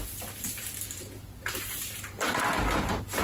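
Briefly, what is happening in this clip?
Intermittent handling sounds: scattered light knocks, clicks and rustling as parts are handled, with quiet gaps between.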